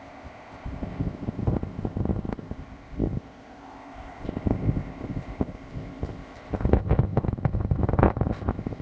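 Dust-storm wind buffeting the microphone in irregular gusts, which come stronger and closer together from about three-quarters of the way in, over a steady faint hum.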